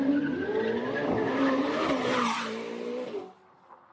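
Ferrari SF90's twin-turbo V8 accelerating hard, loud, its engine note climbing in pitch and dropping back at each upshift. It cuts off suddenly about three and a half seconds in.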